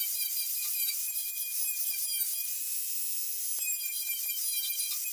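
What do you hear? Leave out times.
Angle grinder running with a steady high whine.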